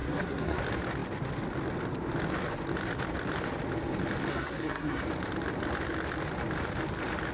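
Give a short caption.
Car driving on a dirt road, heard from inside the cabin: a steady mix of engine and road noise.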